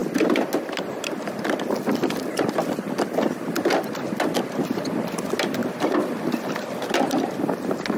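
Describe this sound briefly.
Split firewood being thrown by hand into a pickup truck bed: irregular wooden clunks and knocks as pieces land on the pile and the bed, sometimes several in quick succession, over steady background noise.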